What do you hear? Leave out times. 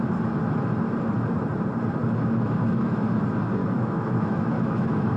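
Steady road and engine noise inside a moving car's cabin: tyres on the road and the engine running, with a faint steady hum.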